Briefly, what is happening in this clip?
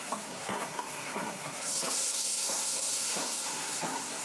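Twelve-punch blanking and cupping press stamping cups from brass strip.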